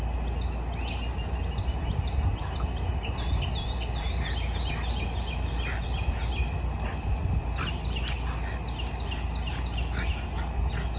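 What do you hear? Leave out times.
Wild birds chirping and singing in quick runs of repeated high notes over a steady low background hum.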